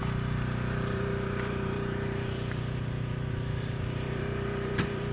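Portable generator engine running at a steady speed while it charges batteries, a constant even hum. A single brief click about four and a half seconds in.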